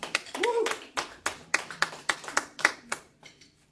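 Scattered clapping from a few people, separate claps that die away about three and a half seconds in, with a short voice call near the start.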